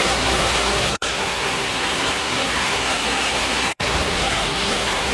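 Heavy rain falling in a downpour, a steady even hiss that drops out briefly twice, about half a second in and about three and a half seconds in.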